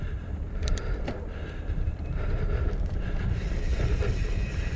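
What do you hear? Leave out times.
A 2016 Specialized Stumpjumper Comp 6Fattie mountain bike ridden along a dirt trail, heard from a chest-mounted camera: a steady low rumble of tyres and drivetrain with wind buffeting the microphone.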